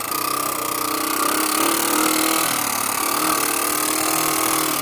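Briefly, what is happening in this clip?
Yamaha TW200's single-cylinder four-stroke engine running steadily at low riding speed, its note shifting a few times, with a hiss over it. By the rider's account the bike badly needs a valve adjustment.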